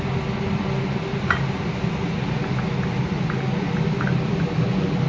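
A metal slotted spoon scooping cooked rice and giving a few faint clicks against the pot and plate, over a steady low hum.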